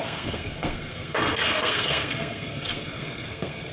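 Metal roasting tin clanking and scraping as it is slid onto the wire shelf of a gas oven, with a cluster of clatters in the middle, then the oven door being pushed shut.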